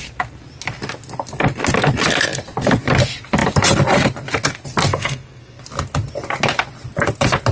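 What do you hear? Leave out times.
Plastic snack bag crinkling and crackling as hands fold and crease it, in irregular spells with brief pauses.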